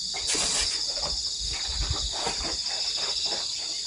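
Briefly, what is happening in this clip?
Dense, steady, high-pitched chorus of insects such as crickets or cicadas.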